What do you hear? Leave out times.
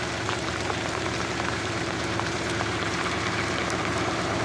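Lxd2 narrow-gauge diesel-hydraulic locomotive running as it hauls a wagon, growing steadily louder as it approaches, with rain falling throughout.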